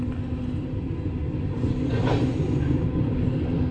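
Cars of a loaded CSX coal train rolling past close by, a steady heavy rumble of wheels on rail, heard from inside a car. About two seconds in there is a brief louder surge of rattling noise.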